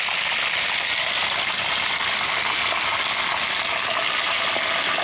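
Battered mushrooms deep-frying in hot oil in a pan: a steady sizzle with fine crackling.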